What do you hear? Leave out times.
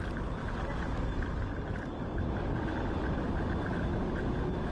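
Steady rumble of wind and road noise picked up while riding a Segway Ninebot Max electric kick scooter amid city traffic, with a few short ticks and rattles here and there.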